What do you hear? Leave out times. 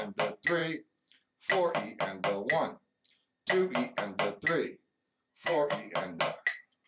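Drumsticks playing a 4/4 reading exercise on a drum at 60 beats per minute.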